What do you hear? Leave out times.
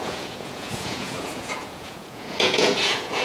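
Painted steel cabinet panels being lifted and set down among cardboard packing.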